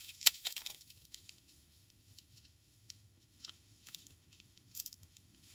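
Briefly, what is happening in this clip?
Handling noise from a carabiner keychain thermometer being hooked onto a thin tree branch.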